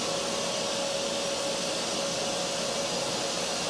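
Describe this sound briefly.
Vacuum cleaner running steadily, its hose nozzle sucking up metal swarf around a drilled-out pop rivet: a loud rushing of air with a steady motor whine.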